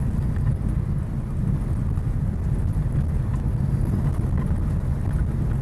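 Steady low rumble of a car driving on a narrow paved road, engine and tyre noise heard from inside the cabin.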